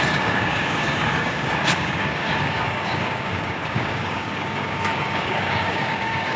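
Cargo barge's engine running steadily under way, with a steady whine above it and water rushing and splashing along the hull.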